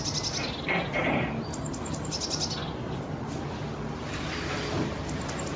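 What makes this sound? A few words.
bird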